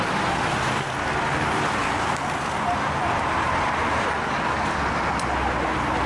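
Steady road traffic noise, with the indistinct voices of people walking past.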